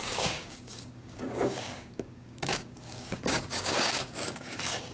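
A knife blade slitting the packing tape and wrapping of a cardboard parcel: a run of uneven scraping and tearing strokes, loudest a little past the middle.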